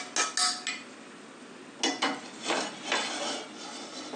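Spoon scraping and tapping against a pan as dry-roasted semolina is emptied into a bowl: a quick run of ringing clinks in the first second, then a few softer scrapes about two to three seconds in.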